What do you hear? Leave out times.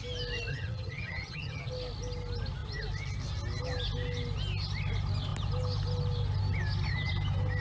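Songbirds chirping and warbling.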